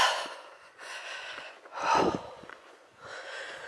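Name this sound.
breathing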